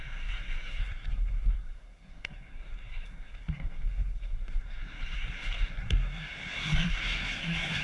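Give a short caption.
Wind buffeting a helmet-mounted camera on a fast downhill mountain-bike run, with tyres hissing over dirt and gravel and the bike knocking and rattling over bumps.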